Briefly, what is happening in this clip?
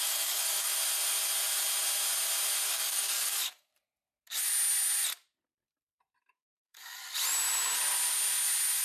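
Hand-held electric drill running steadily as a small twist bit cuts pilot holes through a steel plate lubricated with cutting oil.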